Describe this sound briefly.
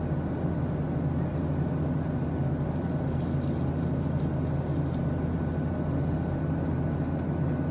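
Steady cabin drone of a jet airliner in cruise, heard inside the cabin beside the wing-mounted turbofan engine: a loud low rumble with a thin steady whine above it.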